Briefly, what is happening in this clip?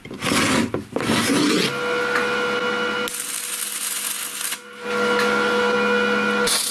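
Steel parts clinking and knocking as they are handled and set down on a wooden workbench: irregular sharp metal knocks.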